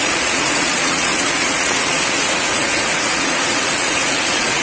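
Variable speed centrifugal pump test rig running steadily: an even, unchanging machine noise with a faint hum.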